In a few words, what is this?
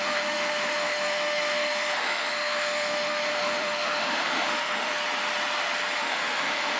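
vacuum cleaner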